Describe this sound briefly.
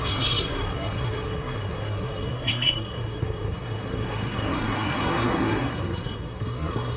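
Motorcycle engine running while riding along a street, with road and wind noise.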